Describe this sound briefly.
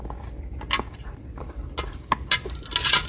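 A dog gnawing a hard raw pork bone held between its paws.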